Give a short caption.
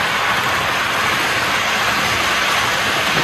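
Märklin H0 ICE 4 model train running on Märklin C-track: a steady rolling rumble of the wheels and the motor car's hum.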